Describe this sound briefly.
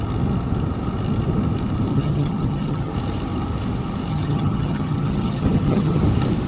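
Steady low rumble of road and riding noise picked up by a bicycle's handlebar-mounted action camera moving through city traffic.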